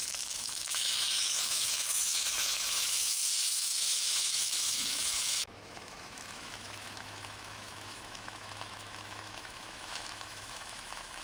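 Chicken drumettes sizzling loudly in oil in a cast-iron pan. About halfway through the sound cuts to a much quieter, steady hiss with scattered faint crackles.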